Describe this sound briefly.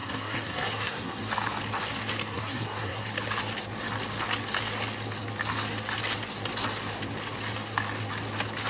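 Concrete mixer running steadily: a constant low motor hum under a continuous dense rattling clatter from the turning drum.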